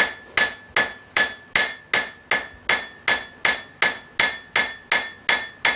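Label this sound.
hammer on anvil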